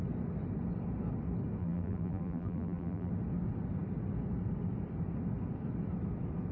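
Airliner cabin noise during the descent to land: the engines and rushing air make a steady, low, even rumble.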